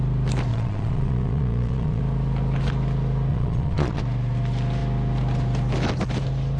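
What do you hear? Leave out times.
Polaris RZR Pro XP 4 side-by-side's turbocharged twin-cylinder engine running at a fairly steady speed that rises and falls a little while driving, with scattered sharp knocks and scrapes from the machine working over rough trail.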